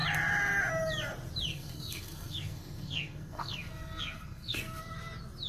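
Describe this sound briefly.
Chickens.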